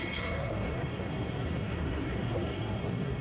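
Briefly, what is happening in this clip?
Street traffic noise, a steady rumble from motorbikes and cars.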